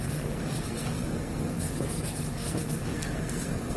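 Pencil sketching on paper: faint scratchy strokes in a few short runs, with pauses between them.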